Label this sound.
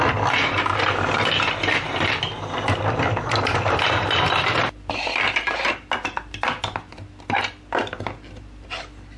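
plastic blocks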